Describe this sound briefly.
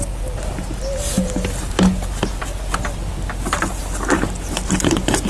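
Scattered clicks, knocks and rubbing of a plastic coolant expansion tank and its rubber hoses being handled by gloved hands as a hose is pushed onto the tank's spigot.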